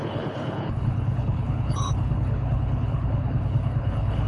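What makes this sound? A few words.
boat engine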